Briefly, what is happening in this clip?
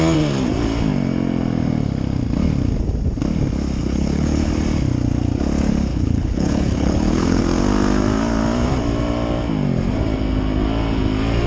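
Yamaha YZ450F single-cylinder four-stroke motocross bike engine revving hard, heard onboard while it is ridden around a track. Its pitch climbs and falls again and again as it is shifted and throttled.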